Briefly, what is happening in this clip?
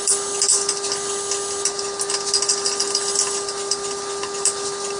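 Small metal clicks, taps and rattles of wheel hardware (axle bolt, washers and nut) being handled and fitted by hand onto an air compressor's steel tank, coming in scattered clusters. A faint steady hum runs underneath.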